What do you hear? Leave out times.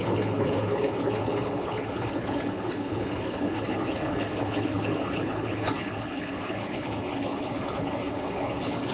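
Bar thread cutting machine running steadily: motor hum with cutting coolant pouring and splashing over the threading die head.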